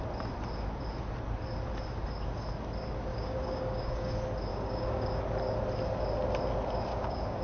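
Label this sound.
cricket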